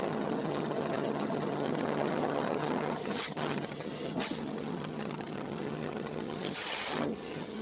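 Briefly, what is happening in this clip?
Yamaha YZF-R6's inline-four engine running at a steady cruise, with heavy wind rushing over the microphone.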